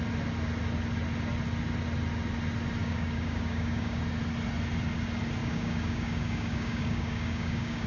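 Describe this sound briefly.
Helicopter in flight heard from inside the cabin: a loud, steady drone of engine and rotor with a constant low hum.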